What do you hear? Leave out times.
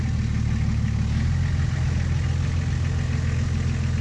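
Four-wheel-drive vehicle's engine running at low speed on a dirt trail, a steady low hum.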